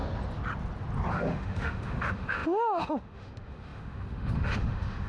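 Dogs playing rough, giving several short yips, with one loud yelp about two and a half seconds in whose pitch rises and then falls.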